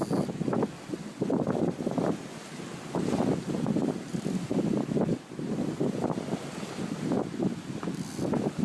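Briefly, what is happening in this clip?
Wind buffeting the microphone in uneven gusts, over the rush of water along the hull of a 1720 sportsboat sailing fast downwind.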